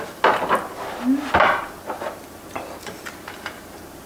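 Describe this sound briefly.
Tomato soup slurped from a spoon close to the microphone.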